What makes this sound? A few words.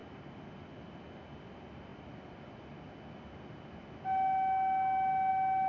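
signal tone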